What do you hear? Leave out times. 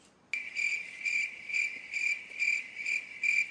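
Cricket chirping.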